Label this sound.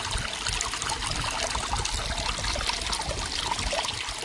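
brook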